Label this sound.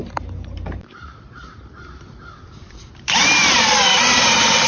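drill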